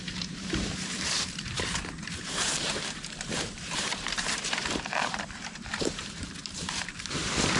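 Tent fabric rustling and crinkling with light knocks from the tent poles as a tent is pitched, in scattered short handling noises.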